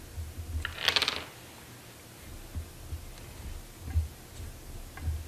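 Handling noises on a wooden workbench: a brief rasping rattle about half a second in, then scattered light knocks and clicks as the chainsaw is handled and wiped down.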